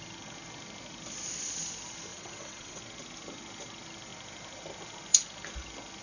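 A quiet sip of beer from a stemmed glass, with a soft slurping hiss about half a second in. Near the end there is a click and a light knock as the glass is set down on the table.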